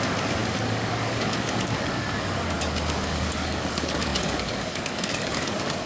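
Ride-on miniature railway train running along its track and moving away: a steady low rumble with a run of light ticks in the middle, growing a little fainter near the end.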